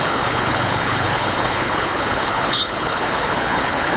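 Heavy rain pouring down on a road and roofs, with small motorbike engines running past in the first couple of seconds and again near the end.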